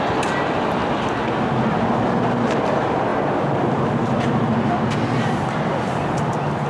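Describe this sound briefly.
Steady outdoor noise with indistinct voices of people talking in the background.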